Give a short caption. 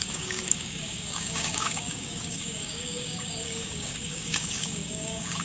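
Hands working in shallow muddy water among cut reeds, making light splashes and a few small clicks, over a steady high-pitched drone and faint wavering calls in the background.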